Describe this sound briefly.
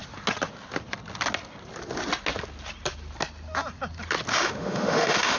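Skateboards rolling on rough asphalt, with repeated sharp clacks of boards and trucks striking a concrete curb and scraping along it in slappy curb grinds.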